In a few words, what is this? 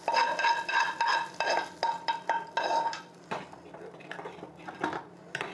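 spoon and pan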